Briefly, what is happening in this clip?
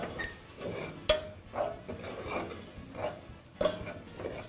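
Metal spoon stirring and scraping in a stainless steel pot of frying bacon fat as coarse cassava flour is poured in, with a light sizzle under the strokes.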